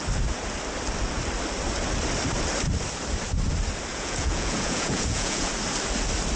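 Whitewater rapids rushing steadily, with wind buffeting the microphone in irregular low rumbles.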